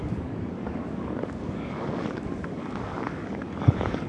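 Footsteps creaking and crunching in deep, fresh snow.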